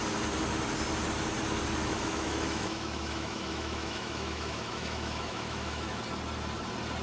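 Cutter 100 wheat thresher running steadily while threshing wheat as sheaves are fed into it, a machine hum with a low rhythmic throb a little under twice a second.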